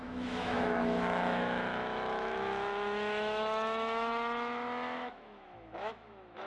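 Ferrari 250 Europa Vignale's V12 accelerating hard, its note rising steadily for about five seconds. The throttle then lifts suddenly, two quick revs follow a little over half a second apart, and the engine pulls again, quieter and climbing.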